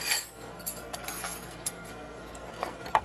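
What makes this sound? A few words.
tools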